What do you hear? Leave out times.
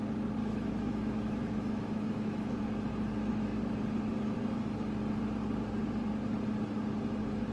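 A steady low hum made of several even tones.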